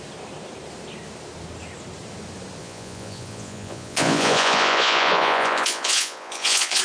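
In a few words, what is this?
rifle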